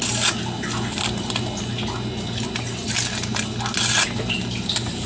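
A paper Splenda sweetener packet being torn open and crinkled between the fingers: a string of small, sharp rips and crackles, over a steady low hum.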